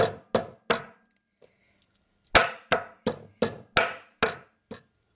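Wooden meat mallet pounding shiitake mushroom stems on a wooden board: about four strikes, a pause of about a second and a half, then about seven more, roughly three a second.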